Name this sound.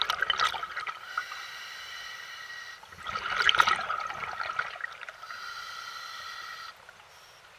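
water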